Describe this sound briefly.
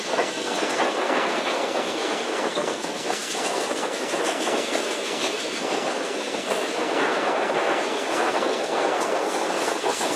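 Freight cars of a mixed freight train, autoracks and tank cars, rolling past close by.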